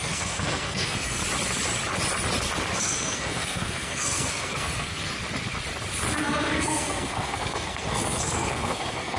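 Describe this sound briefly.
Electric multiple-unit (MEMU) passenger train running, heard from inside the coach: a steady rumble and rattle of the wheels on the track.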